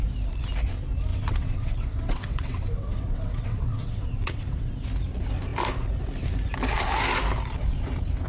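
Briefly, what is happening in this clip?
Hands crumbling and sifting dry, gritty dirt and sand-cement: scattered crunches and sharp clicks of small lumps breaking, with rustling of dry dirt falling through the fingers.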